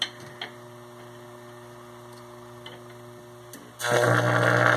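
Microwave oven transformers humming steadily under power, then about four seconds in a loud harsh electrical buzz for about a second that cuts off suddenly, as roughly 2,000 volts hit an old 330-volt electrolytic capacitor; the experimenters wonder whether the capacitor is simply shorted.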